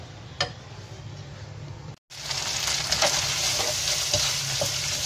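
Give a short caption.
Yellow egg noodles and flat rice noodles stir-frying in a nonstick wok: a spatula scrapes and knocks against the pan over a steady sizzle.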